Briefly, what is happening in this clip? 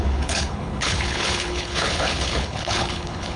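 Steel hitch-mount bicycle carrier clunking and rattling as it is handled and set down on a dial kitchen-type scale.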